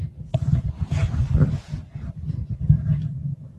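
Handling noise from the camera device being moved: irregular low rumbling and bumping on its microphone, with a click about half a second in and a rustle that fades out by about the middle.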